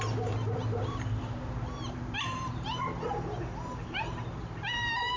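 German Shepherd puppy whining and yelping in a few short, high cries, the longest near the end, while pinned on its back: it is protesting being held down in the restraint part of a puppy aptitude test.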